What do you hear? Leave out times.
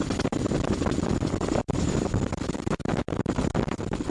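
CH-47 Chinook tandem-rotor helicopter hovering low, its rotors chopping steadily with a thin high whine from its twin turboshaft engines above the rotor noise.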